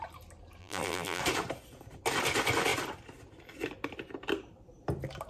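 White vinegar pouring into a glass measuring cup in two spells of about a second each with a short break between, followed by a few light clicks and knocks.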